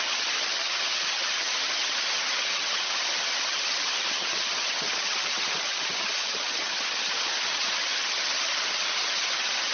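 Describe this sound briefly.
Maltese ground-firework wheel (nar tal-art) burning, its ring of spark fountains giving a loud, steady hiss with a few sharp cracks.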